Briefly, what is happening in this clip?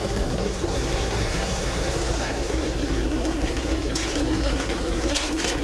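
Scania 143M crane truck's V8 diesel running steadily.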